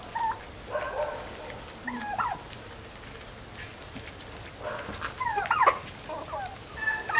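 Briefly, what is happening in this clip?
A flock of chickens and turkeys calling.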